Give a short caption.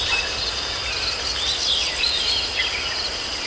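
Natural ambience of many small birds chirping on and off, over a steady high-pitched insect drone and a faint low rumble.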